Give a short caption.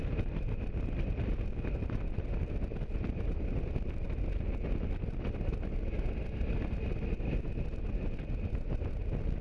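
A motorcycle cruising at a steady road speed: an even engine drone under a heavy, constant rush of wind on the microphone.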